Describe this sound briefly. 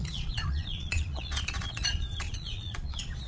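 Chickens clucking and chicks peeping in many quick falling chirps, with occasional sharp clinks of utensils against dishes.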